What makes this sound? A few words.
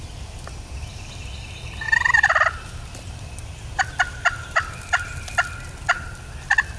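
turkey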